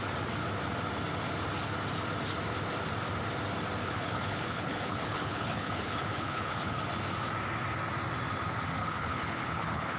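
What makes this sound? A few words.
motor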